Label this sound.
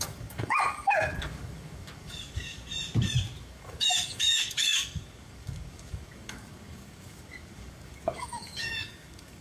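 dog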